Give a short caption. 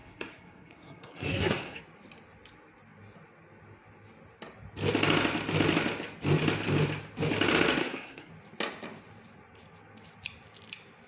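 Domestic sewing machine stitching in short runs.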